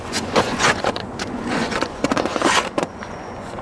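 Snowshoes with metal crampon teeth crunching and clicking in snow, a run of irregular short crunches close to the microphone.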